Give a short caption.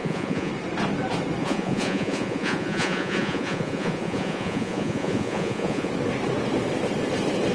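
Container freight train's wagons rolling past: a steady rumble of wheels on rails with scattered sharp clicks as the wheels run over the track.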